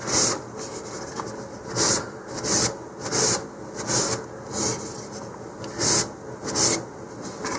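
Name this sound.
paper towel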